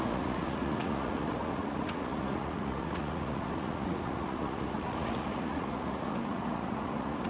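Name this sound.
road traffic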